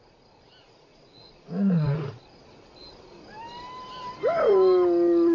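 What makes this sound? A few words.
lion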